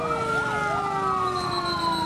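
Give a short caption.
Several fire-service vehicle sirens wailing at once, out of step.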